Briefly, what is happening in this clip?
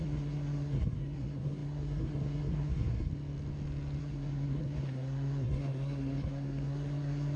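ATV engine running steadily at low road speed, its pitch easing down and back up a little a few times with the throttle.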